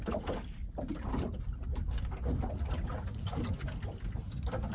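Water sloshing and splashing against a small fishing boat at sea, with a constant low rumble of wind on the microphone and scattered short splashes and knocks.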